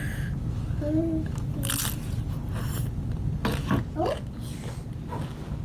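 Biting and chewing crisp tostada bits close to the microphone, with a few sharp crunches, the loudest about four seconds in.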